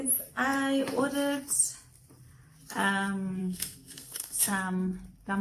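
A woman's voice humming or vocalising a few held, wordless notes, with thin plastic carrier bags rustling as they are handled. A sharp rustle or knock at the very start is the loudest sound.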